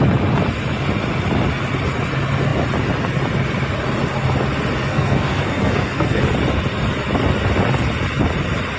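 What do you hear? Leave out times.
Rice combine harvester's engine running steadily as it cuts through the paddy, with wind buffeting the microphone.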